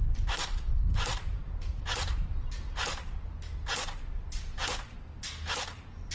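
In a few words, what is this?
airsoft gun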